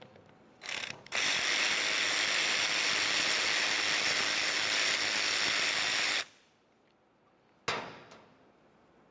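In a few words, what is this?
power driver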